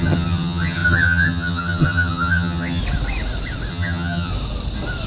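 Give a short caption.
Staffordshire bull terrier puppy whining in a long, wavering, warbling tone while it plays on its back.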